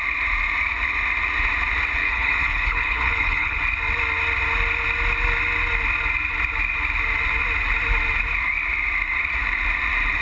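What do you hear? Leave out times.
Triumph Tiger Explorer adventure motorcycle riding a gravel track, its three-cylinder engine's pitch dipping and rising a few times with the throttle, under steady wind rumble on a camera mounted by the front wheel.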